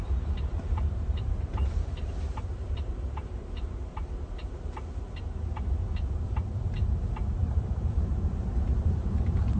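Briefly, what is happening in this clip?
Road and tyre rumble inside the cabin of a moving car.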